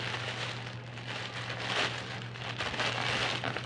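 Plastic courier mailer bag crinkling and rustling as it is pulled and torn open by hand, with a sharp, loud crackle about halfway through and more quick crackles near the end.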